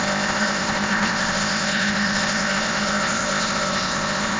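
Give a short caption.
CNC router spindle running steadily while its bit cuts a hexagonal coaster pocket into wood at a slow feed.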